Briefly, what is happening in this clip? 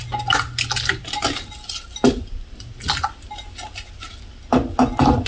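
Chopped potatoes being dropped by hand from a glass bowl into a stainless steel pot: irregular knocks and clinks of potato pieces landing and the bowl tapping the pot, in clusters with pauses between.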